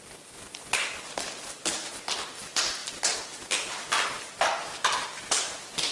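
Sharp percussive strikes in a steady rhythm, about two a second, beginning about half a second in.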